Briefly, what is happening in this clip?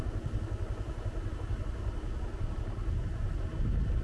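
Motorbike engine running steadily while the bike is ridden, with a low, fluttering rumble.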